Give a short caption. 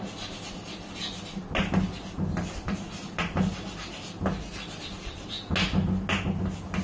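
Chalk writing on a chalkboard: irregular sharp taps and short scratchy strokes as a sentence is written out word by word.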